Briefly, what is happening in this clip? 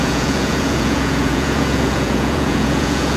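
Steady low mechanical rumble with a hiss over it, slowly growing louder.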